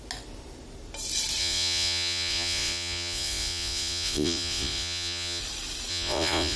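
Batter sizzling as it is poured onto a hot ghee-greased tawa. The steady hiss starts suddenly about half a second in, and two brief dull knocks come about three and a half and six seconds in.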